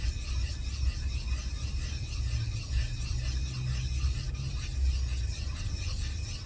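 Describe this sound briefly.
Metal vise jaw being rubbed back and forth by hand on sandpaper laid on a flat surface: a steady, rhythmic rasping scrape as the jaw face is lapped flat.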